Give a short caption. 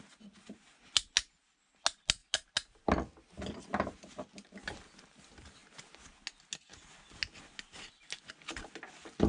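Metal parts of a small electric motor being pulled apart by hand with pliers on a wooden workbench: many sharp clicks, clinks and knocks.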